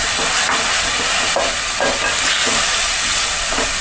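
Soaked moong dal frying in hot oil in a metal pot: a steady sizzle, with a wooden spatula scraping and stirring through it about once every second.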